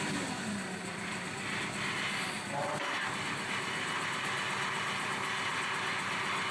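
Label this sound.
tractor engine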